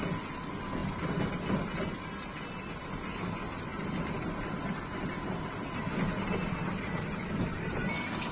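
Steady rumble of a moving three-wheeled rickshaw heard from the passenger seat: engine and tyre noise without a break, with a faint steady whine under it.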